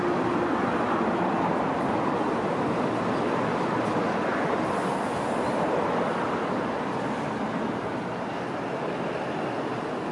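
Two-car Hong Kong Light Rail Phase 1 train pulling away from a stop, its wheels and running gear rumbling loudly as it passes close by, then gradually fading as it moves off down the track.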